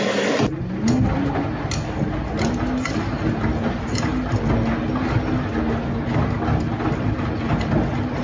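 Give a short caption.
Candy front-loading washing machine in its wash cycle: the drum motor hums in bursts with short pauses.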